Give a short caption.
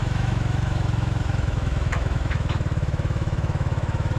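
Motorbike engine running steadily at low speed as the bike is ridden, with the rush of wind and road noise on the microphone.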